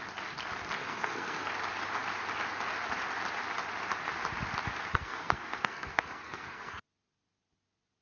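Large seated audience applauding steadily. The applause cuts off abruptly about six and a half seconds in.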